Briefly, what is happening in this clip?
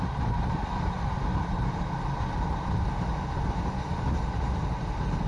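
ALn 668 diesel railcar running along the line.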